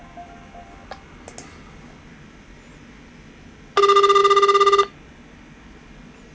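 Telephone ringback tone heard over the line while an outgoing call rings: one warbling ring about a second long, about three and a half seconds in, with the next ring starting just at the end. A few faint short beeps come about half a second to a second in.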